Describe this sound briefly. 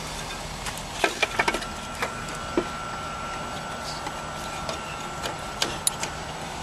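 Scattered light clicks and knocks of a replacement alternator being worked by hand into its mounting bracket on a 2004 Toyota Corolla engine, over a steady low background hum.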